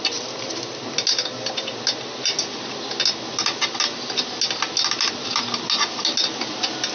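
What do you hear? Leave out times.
Hand wrenches on the ball-joint nut of a BMW E46 front control arm.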